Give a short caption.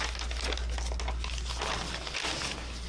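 Sheets of lined notebook paper being handled, flipped and shuffled on a desk.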